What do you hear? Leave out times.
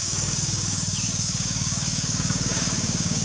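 An engine running steadily, its low pulsing even and unbroken, under a steady high hiss.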